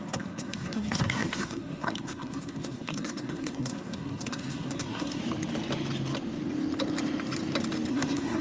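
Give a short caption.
Light metallic clinks and rubbing from a fuel pump assembly being handled.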